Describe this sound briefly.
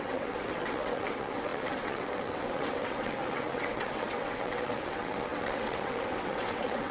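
A quiet steady hiss.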